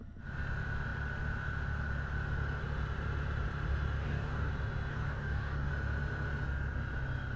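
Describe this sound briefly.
ATV and side-by-side engines: a steady low rumble as a convoy of machines comes along the trail.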